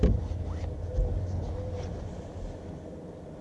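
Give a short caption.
Knocks and thumps on a bass boat's carpeted front deck as an angler shifts his feet and picks up a landing net, over a steady low rumble.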